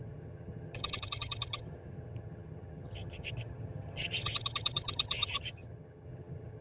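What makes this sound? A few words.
parrot chick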